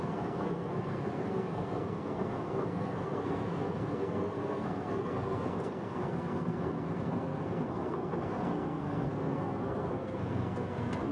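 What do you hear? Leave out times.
Ferrari 458 Speciale's naturally aspirated V8 heard from inside the cabin at speed, under heavy wind and road noise.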